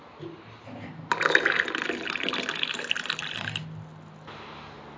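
A samovar's tap pouring a stream into a small glass tea cup. The pour starts about a second in and stops about two and a half seconds later.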